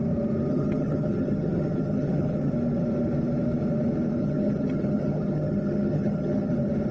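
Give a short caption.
A vehicle engine running steadily while on the move, its drone holding an almost even pitch throughout.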